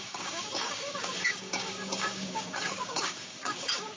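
A long metal spatula stirring chicken pieces in a metal kadai, scraping and clinking irregularly against the pan, over a sizzle of frying masala with tomato puree just added.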